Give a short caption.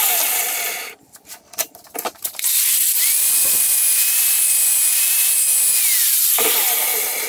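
Angle grinder beveling the edges of a steel bracket held in a vise.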